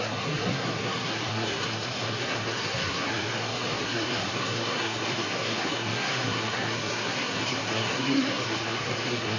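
Car engines idling: a steady low hum under a faint murmur of voices.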